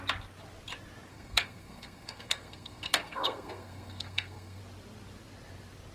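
Scattered light clicks and taps of plastic on plastic at irregular intervals, as a small hand tool works the insect screen back into a plastic roof vent frame. A faint steady low hum sits underneath.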